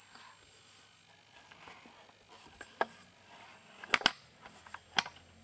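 A few sharp clicks over a quiet background: one a little past halfway, a close pair shortly after, and one more about a second later. A faint low hum comes in near the end.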